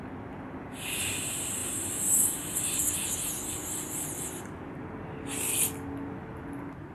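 Someone blowing on a spoonful of hot noodles to cool them: one long breathy blow of about four seconds, then a short one about five and a half seconds in.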